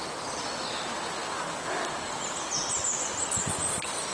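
A bird singing, with short high chirping phrases that step up and down in pitch, over a faint steady outdoor hiss. A single sharp click near the end.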